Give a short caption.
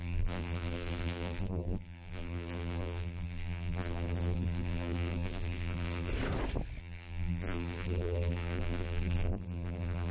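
Mountain bike ridden fast down a dirt jump trail: a continuous rush of tyre roll on packed dirt and wind on the microphone, with the bike rattling over the ground.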